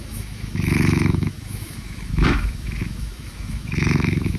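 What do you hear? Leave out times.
Blue British Shorthair cat purring while being stroked.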